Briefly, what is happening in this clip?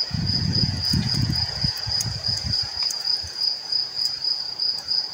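Insects chirping in a faint, steady, high pulsing trill.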